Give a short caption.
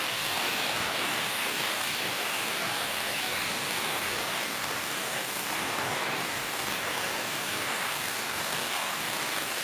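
Massed firecrackers going off in a dense, continuous crackle, so many bangs close together that they merge into one steady, loud rattling din.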